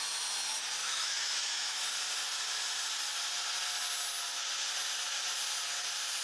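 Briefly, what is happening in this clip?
Angle grinder with a flap disc grinding a steel sword blade, its motor whine wavering up and down as the disc is pressed onto the metal.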